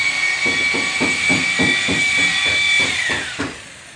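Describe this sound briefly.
High-pitched whine and hiss of a workshop power tool running steadily.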